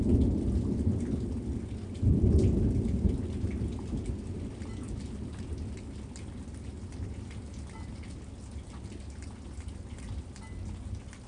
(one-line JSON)
{"title": "Suffex Green Ln NW, Atlanta, GA, USA - Winter Thunderstorm", "date": "2019-02-19 15:49:00", "description": "A recording of a thunderstorm we had back in February. We had about two weeks of horrible weather where we got nothing but rain. I suppose that's better than what some of the northern states had to deal with, but you better believe I was tired of this by week 2!\nRecorded on a Tascam Dr-22WL with \"dead cat\" windscreen and a tripod.", "latitude": "33.85", "longitude": "-84.48", "altitude": "296", "timezone": "America/New_York"}